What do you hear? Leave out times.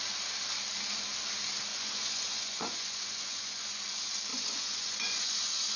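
Tomato gojju frying in oil in a non-stick pan, sizzling steadily as a metal ladle stirs it, with sharp clicks and scrapes now and then where the ladle knocks against the pan.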